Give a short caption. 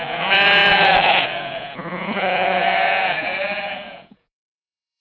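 Goats bleating.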